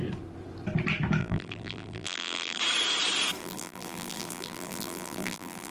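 A few clicks from a hand soap pump, then a kitchen tap running into a stainless steel sink as hands are washed under it. The water stops suddenly just before the end.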